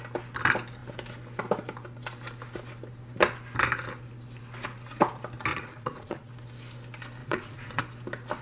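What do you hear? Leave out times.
Hardened chocolate peanut-cluster candies being pushed out of a silicone mold and dropped onto a ceramic plate.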